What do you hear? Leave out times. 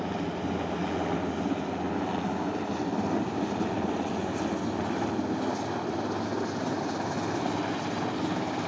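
Large firefighting helicopter hovering low, its rotor and turbine engines running steadily and loud while its underslung bucket fills with water.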